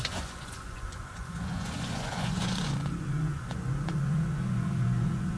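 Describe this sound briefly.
Scattered clicks and rustles of handling.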